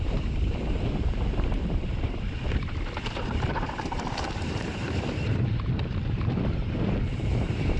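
Wind rushing over a GoPro Hero 7's microphone as a mountain bike descends a dirt singletrack, a steady loud low rumble mixed with tyre noise on the dirt and a few small rattles and clicks from the bike.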